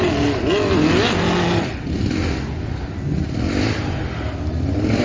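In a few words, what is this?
motorcycle engine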